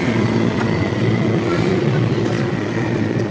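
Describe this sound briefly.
A steady low mechanical hum, like a distant engine running, with faint outdoor ambience.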